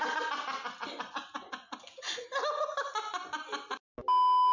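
A boy laughing in choppy fits of giggles for about four seconds. Near the end a loud, steady test-tone beep starts abruptly: the tone that goes with a colour-bars test card.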